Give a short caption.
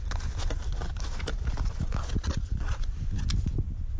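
Paper sleeve being slid off a cardboard box by hand.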